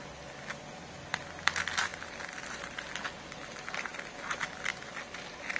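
A knife cutting down through the crisp ginger-beer batter of a piece of deep-fried fish: irregular crackling and crunching that starts about a second in.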